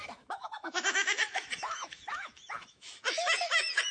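Laughter in quick repeated bursts, in two runs with a short lull about three seconds in.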